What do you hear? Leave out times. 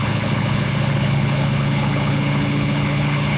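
GMC Sierra's 6.6-litre Duramax turbo-diesel V8 running on a chassis dyno, driving the rear wheels on the rollers. The engine note holds fairly steady.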